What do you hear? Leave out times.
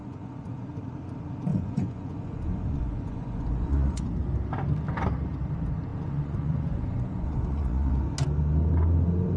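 Car driving along a city road.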